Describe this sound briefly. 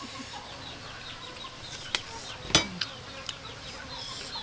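Outdoor farmyard ambience: small birds chirping repeatedly and chickens clucking, with a few sharp knocks.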